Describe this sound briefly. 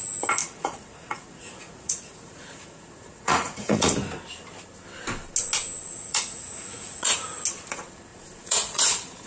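Cookware handled at a hob: a wooden spatula knocking and scraping in a frying pan as ham filling is pushed out into a baking dish, with scattered clinks and knocks of pans and utensils.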